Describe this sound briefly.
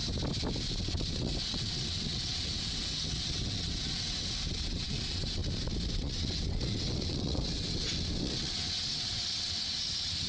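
JNR Class C58 steam locomotive C58363 standing with steam hissing steadily, over a low rumble that swells and fades.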